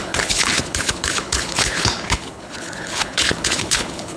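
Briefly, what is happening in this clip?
Tarot cards being shuffled and handled.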